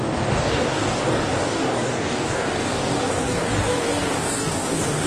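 A pack of dirt-track race cars running at speed around the oval, many engines at once making a loud, steady, blended noise.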